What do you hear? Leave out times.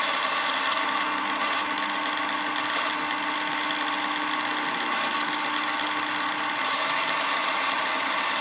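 Pedestal drill press running steadily, its motor giving an even hum with a high whine, as the bit drills through a steel latch plate.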